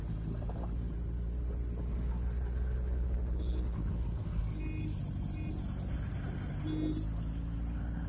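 Motorcycle engines running steadily on the move, a low even drone with road noise.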